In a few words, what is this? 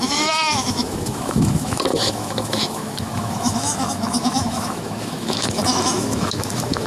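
goat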